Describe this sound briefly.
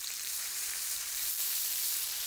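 Whole flounder frying in hot oil in a pan with half a lemon pressed onto it, giving a steady sizzle.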